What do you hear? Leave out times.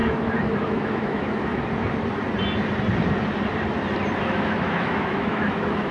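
Distant EMD WDP 4B diesel locomotive, with a 16-cylinder two-stroke engine, working hard as it approaches with its train, a steady engine drone mixed with open-air noise.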